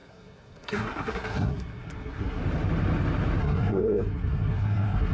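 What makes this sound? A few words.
diesel engine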